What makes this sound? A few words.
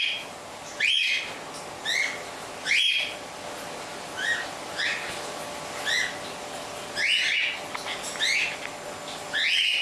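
bird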